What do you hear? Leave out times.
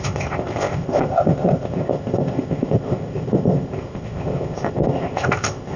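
Eating sounds: chewing and biting, with soft scattered clicks of hands tearing bread rolls and handling food on a plate, over a low steady hum.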